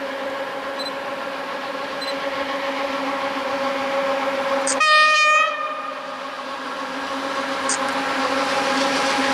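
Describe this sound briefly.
PKP Cargo ET22 electric locomotive hauling loaded coal wagons approaching and drawing level, with a steady hum that grows louder as it nears.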